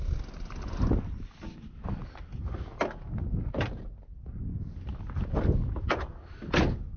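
Someone getting out of a 4x4 onto loose rocky ground: the vehicle door being handled and several sharp knocks and steps on the rock, over a steady low rumble.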